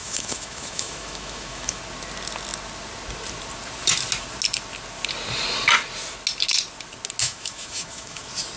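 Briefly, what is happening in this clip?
Hand-held parts of a Hades Kerbecs BD145DS Beyblade, metal fusion wheel and plastic pieces, being fitted together: many small, irregular clicks and taps.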